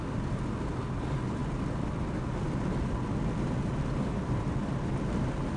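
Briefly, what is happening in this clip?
Steady road and engine noise inside a car cruising at highway speed, a constant low rumble without breaks.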